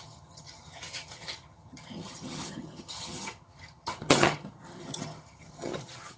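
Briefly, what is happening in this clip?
Craft materials handled on a tabletop: a box of soft pastels is set down and opened, giving scattered knocks, clicks and rustles.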